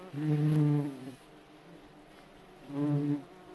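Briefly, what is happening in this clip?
Bumblebees buzzing in flight, a low droning hum that swells loud and fades again several times as they fly close past and away.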